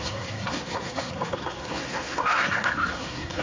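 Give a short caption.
Scattered knocks and clicks as sweet potatoes are handled and peeled over metal bowls.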